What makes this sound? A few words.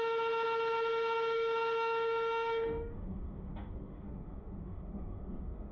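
train horn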